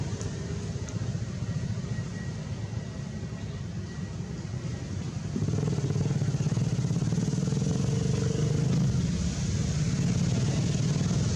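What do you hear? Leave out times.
A motor vehicle engine running steadily.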